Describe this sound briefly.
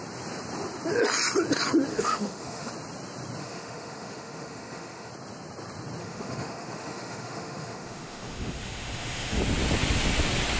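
Steady rush of fast-flowing floodwater.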